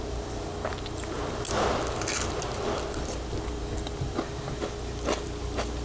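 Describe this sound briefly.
Biting into a whole raw tomato and chewing.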